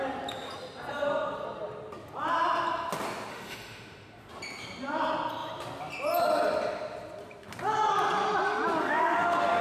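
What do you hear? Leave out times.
Badminton rally: sharp racket hits on a shuttlecock, heard through the echo of a large hall.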